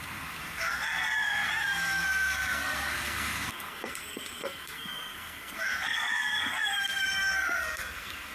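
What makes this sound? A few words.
rooster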